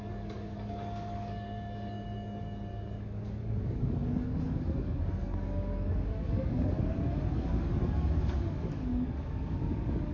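Scania K230UB bus idling with a steady door-closing warning tone. About three and a half seconds in, the tone stops and the engine gets louder as the bus pulls away, with a rising whine as it gathers speed.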